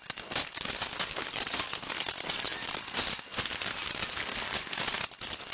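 Irregular light clicking and rattling of small metal parts being handled during steel storage shed assembly.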